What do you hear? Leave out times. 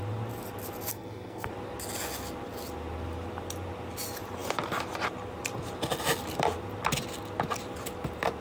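Sporadic eating sounds: crunchy bites and chewing of raw red bell pepper and apple slices, with light clicks and scrapes of plastic food containers on the table. A faint steady hum runs underneath.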